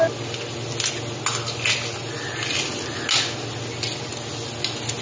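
Hard-boiled eggshells being cracked and peeled by hand: faint scattered clicks and crackles, the sharpest about three seconds in, over a low steady hum.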